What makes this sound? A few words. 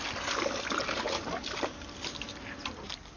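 water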